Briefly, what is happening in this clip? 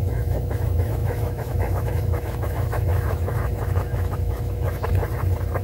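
Wooden stick stirring and scraping JB Weld two-part epoxy on a piece of cardboard: faint, irregular scratching. A steady low hum sits under it.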